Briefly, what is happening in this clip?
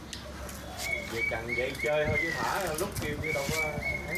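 Aluminium bonsai wire clinking and rustling as it is wound by hand around a tree branch.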